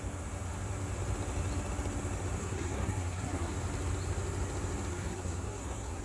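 A motor vehicle engine idling: a steady, even low hum.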